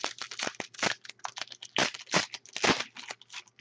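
Foil trading-card pack wrapper being torn open and crinkled in the hands, a fast, uneven run of crackling rustles.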